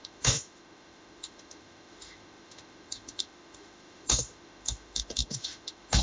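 Typing on a computer keyboard: irregular keystroke clicks, with a few louder strokes about half a second in, just past four seconds and near six seconds.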